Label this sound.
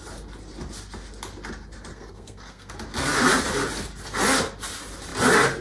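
zipper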